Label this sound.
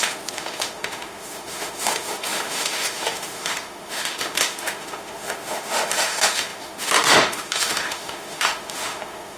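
frying meat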